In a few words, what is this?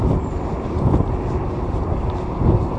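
wind noise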